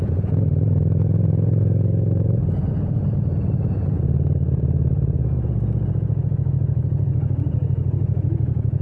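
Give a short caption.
Parallel-twin motorcycle engine heard from the rider's seat, rising and falling in revs as the throttle is rolled on and off.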